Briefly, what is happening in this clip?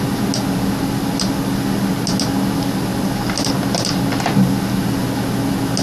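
Scattered sharp clicks of a computer mouse and keyboard keys, several in quick pairs, over a faint steady hum.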